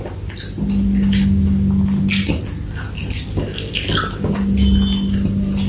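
Close chewing and mouth sounds of people eating rice and fish by hand, with scattered short clicks. A low steady hum drops out and comes back twice.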